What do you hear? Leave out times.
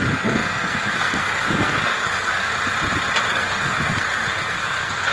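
Massey Ferguson 385 tractor's diesel engine running.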